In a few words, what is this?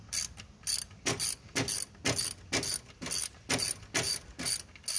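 ratchet wrench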